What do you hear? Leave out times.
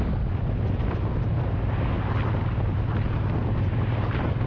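Wind buffeting the microphone over the steady low drone of a Triumph Bonneville T120's 1200 cc parallel-twin engine cruising at constant road speed.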